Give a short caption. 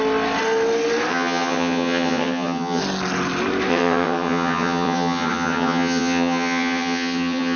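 Historic racing car engines at high revs as cars pass one after another, from a single-seater Formula 1 car to GT cars. The pitch climbs through the gears and drops on the downshifts, and the sound changes abruptly a few times as one car gives way to the next.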